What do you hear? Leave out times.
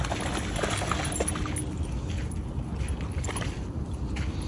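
A dog wading into shallow sea water, its legs splashing in a run of quick small splashes that die away as it comes to a stop, over a low rumble of wind on the microphone.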